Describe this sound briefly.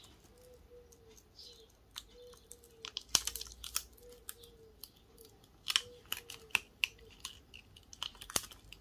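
Irregular light clicks and crackles of cut holographic vinyl being weeded, the thin plastic film picked with a metal hook tool and peeled off its backing sheet.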